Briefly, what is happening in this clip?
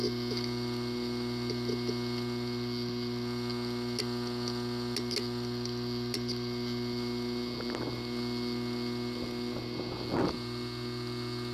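Hard drives with physically damaged disk assemblies running.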